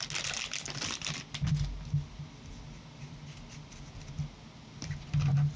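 Stack of trading cards in clear plastic sleeves and bag being thumbed through, the plastic crinkling and clicking in a quick run of small ticks for about two seconds. After that only faint handling, with a few soft knocks.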